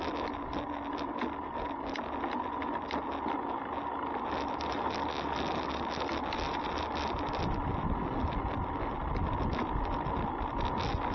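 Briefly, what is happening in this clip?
Riding noise picked up by a bicycle's handlebar camera: steady wind on the microphone and tyre-on-road noise, with frequent small clicks and rattles from bumps in the pavement.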